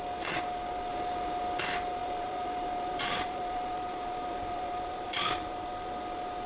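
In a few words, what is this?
arc welder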